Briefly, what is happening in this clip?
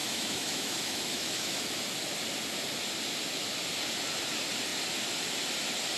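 Sea surf washing onto a sandy beach.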